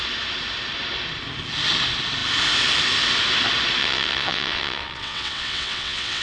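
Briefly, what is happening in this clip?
Aerial fireworks going off in a continuous barrage.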